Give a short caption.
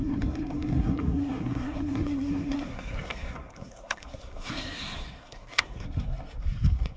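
Bass boat's electric trolling motor whining steadily over a low rumble.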